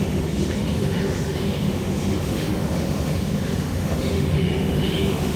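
Outdoor ambience: a steady low hum, with short, faint bird chirps scattered throughout.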